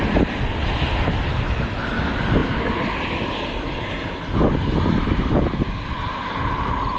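Strong gusty wind buffeting the microphone, a low rumbling noise that swells with gusts about four and a half seconds in and again near the end, over a faint steady drone.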